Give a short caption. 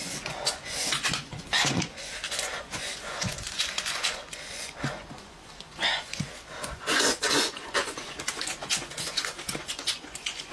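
Close-up eating sounds: wet chewing and sucking of meat from a sauce-covered sheep's head, with tearing as gloved hands pull the head apart. They come in irregular bursts.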